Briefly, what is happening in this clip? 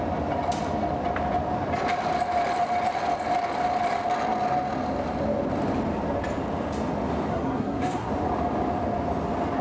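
Rolling mill running while a hot iron blank is rolled out: a loud, steady mechanical drone with a continuous whine from its electric drive, and occasional sharp knocks of metal on metal.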